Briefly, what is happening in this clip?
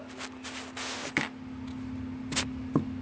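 Light handling noise of small plastic toy pieces on a desk: a few soft clicks and a brief rustle, over a steady low hum.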